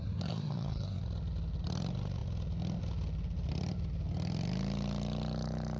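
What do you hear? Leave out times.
Harley-Davidson touring motorcycle's V-twin engine running loudly close by.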